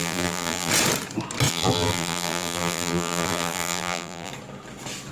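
Plastic bag crinkling as it is handled and opened, with many small crackles, loudest in the first two seconds and dying away after about four.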